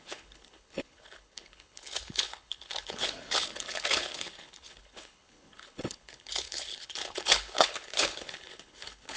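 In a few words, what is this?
card pack wrapper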